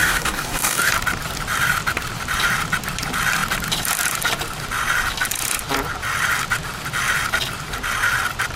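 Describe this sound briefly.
Bicycle riding along a street: tyre and wind noise.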